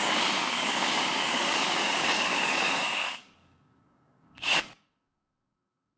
Sound effects > Objects / House appliances
Serving Strawberries and Whipped Cream and Eating from the Cup 1
Someone fills a dessert cup with strawberries, then tops it off with whipped cream from a can and then proceeds to eat straight from the cup, making animalistic noises.
Cream, Eating, Gastronomy, Whipped